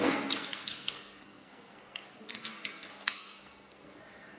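Scattered clicks and taps of multimeter test leads and probe tips being handled and set against a laboratory resistor's metal terminals, with a cluster near the start, another around the middle and a last pair near the end.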